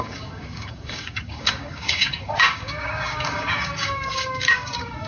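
Metal tools clicking and scraping in a stainless steel tray while cleaning snakes, with a few sharp clinks, the loudest about two and a half seconds in and another near five seconds, each leaving the tray ringing briefly.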